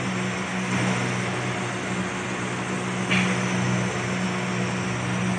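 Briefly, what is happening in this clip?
PRODIY Artic USB mini evaporative air cooler's fan running, a steady hum under a wash of air noise.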